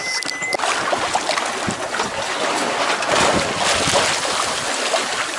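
Water rushing and splashing along the hull of a Hurley 22 sailboat under sail, a steady wash with small irregular splashes.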